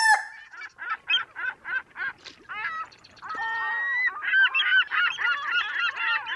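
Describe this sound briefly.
A flock of birds calling over and over, many short rising-and-falling cries overlapping.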